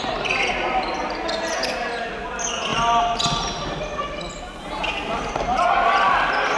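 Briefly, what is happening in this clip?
Basketball game sounds in a large gymnasium: a ball dribbled and bounced on the hardwood court, with voices around the court, all echoing in the hall.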